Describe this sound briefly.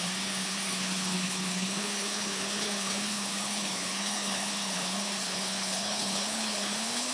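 Pulling tractor's engine at full throttle, dragging a weight-transfer sled down the track.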